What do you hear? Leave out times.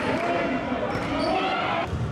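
Live sound of a basketball game in a gym: the ball bouncing on the wooden court, with players and spectators calling out throughout.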